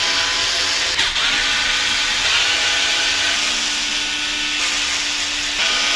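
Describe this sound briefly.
Small electric power tool running steadily with a whining motor tone, its pitch and level stepping slightly several times, as screws are worked during the strip-down of an RC crawler.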